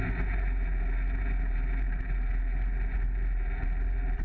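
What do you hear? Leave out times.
Small two-stroke motorized-bicycle engine running under way.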